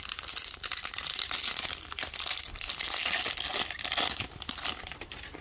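Silver foil trading-card pack wrapper being torn open and crinkled by hand: a dense run of sharp crackles, loudest past the middle, that thins out about four and a half seconds in.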